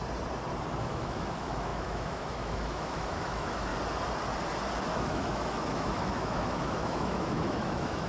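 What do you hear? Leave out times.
Heavy city rainstorm.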